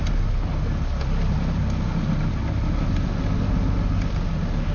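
Sport-fishing boat's engine running steadily with a low rumble, with wind buffeting the microphone.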